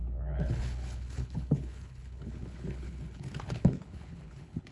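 Cardboard packaging and plastic wrap being handled: rustling and crinkling of plastic sheeting around a boxed winch, with a few sharp knocks of cardboard.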